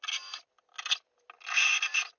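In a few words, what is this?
cordless drill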